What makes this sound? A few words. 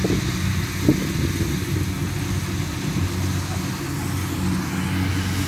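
combine harvester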